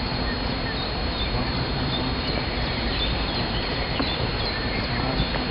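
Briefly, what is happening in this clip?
Outdoor ambience of grass and pine woods.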